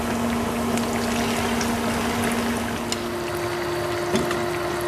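Battered bananas deep-frying in hot oil: a steady sizzle with scattered small pops and crackles. Under it runs a steady low hum that steps up in pitch about three seconds in.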